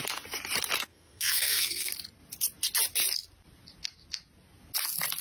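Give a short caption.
Plastic packaging crinkling and rustling close up under the hands, in irregular crackly spurts with short pauses. It starts with air-cushion wrap and ends with a clear plastic sleeve.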